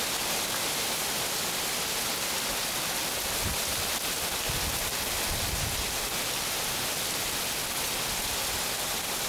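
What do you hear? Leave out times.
Heavy storm rain with wind, a steady even hiss.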